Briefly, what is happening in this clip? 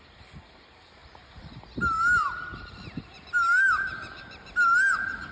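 Male Asian koel calling its repeated rising "ku-oo" note, each call higher than the one before.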